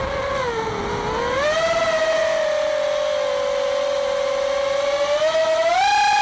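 Electric motors and propellers of a small FPV drone whining, heard from its onboard camera. The pitch dips and wavers low in the first two seconds, holds steady, then rises with the throttle about six seconds in.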